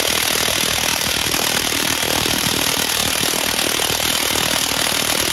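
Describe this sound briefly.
Cordless impact wrench on a seized suspension nut at the front strut-to-hub mount. A few short bursts.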